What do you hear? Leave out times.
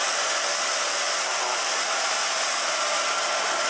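Small motorboat running at speed: a steady rush of wind and water noise over the microphone.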